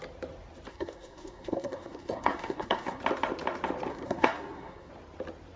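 Phillips screwdriver driving a small screw through the metal mounting tab of a fan motor's run capacitor: a run of small metallic clicks and scrapes, busiest from about two to four and a half seconds in.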